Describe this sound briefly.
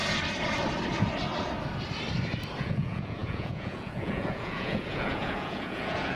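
Twin Kingtech K210 gas turbine engines of a giant-scale RC F-14 model jet in flight: a steady jet rush that sweeps in pitch as the model flies past several times.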